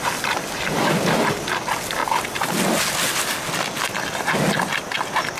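Low, short animal grunts every second or two, mixed with scattered sharp clicks and rustling; the sound cuts out near the end.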